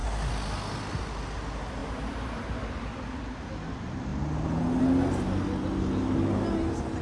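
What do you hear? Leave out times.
Steady city road traffic, with cars passing one after another.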